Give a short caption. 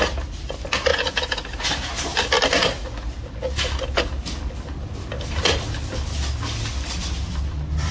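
Scattered small plastic clicks and taps from a toy washing machine's door and drum being handled.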